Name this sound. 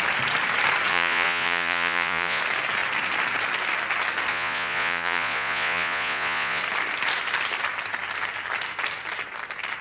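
audience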